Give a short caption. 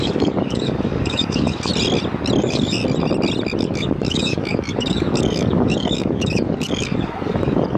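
A steady low rumble.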